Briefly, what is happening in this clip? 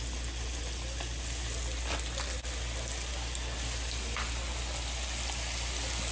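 Breaded catfish pieces frying in hot oil in a small skillet: a steady sizzle with scattered small pops and crackles.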